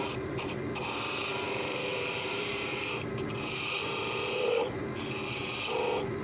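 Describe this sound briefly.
Narrow lathe chisel cutting a small spinning bloodwood cone on a wood lathe. The tool scrapes and hisses on the wood in repeated short passes with brief pauses between them, over the steady hum of the running lathe.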